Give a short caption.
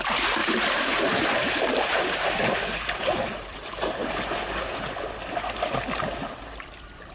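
Ditch water splashing and sloshing as people wade and grab for fish by hand.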